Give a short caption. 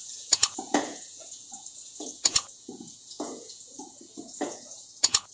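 A steel spatula scraping and knocking against a steel wok and bowl as fried pieces are lifted out, with three sharp metallic clinks.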